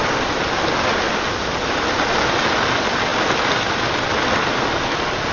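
Steady rain falling on a pond and the grass around it, an even hiss with no change.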